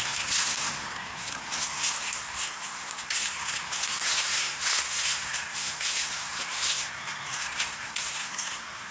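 A German Shepherd puppy walking and pawing through wet mud and dry fallen leaves: irregular crackles and rustles, many small sharp clicks.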